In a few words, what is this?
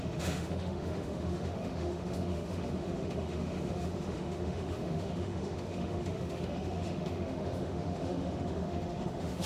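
glass furnace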